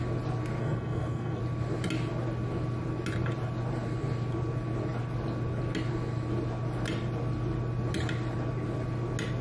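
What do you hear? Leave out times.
Steady low hum of a running dishwasher.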